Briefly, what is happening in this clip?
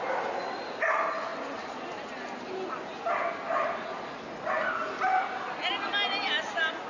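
Dogs barking and yipping over the continuous chatter of a crowd, with a few sharper yelps standing out now and then.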